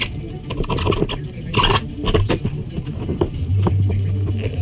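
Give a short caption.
Utility knife scraping and cutting the old grip off a steel Estwing hatchet handle, in short irregular strokes with small clicks as cut pieces drop onto the wooden workbench.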